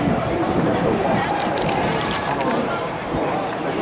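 Indistinct talking among a group gathered close together, with no words clear enough to make out.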